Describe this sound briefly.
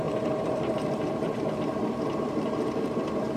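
Denis Cimaf 180D forestry mulcher rotor drum spun at about 600–700 RPM by a two-horsepower electric motor through a belt drive, giving a steady mechanical drone with a fine, rapid rattle. The head is vibrating, which the owner puts down to rotor imbalance and a drive-side bearing he thinks is bad.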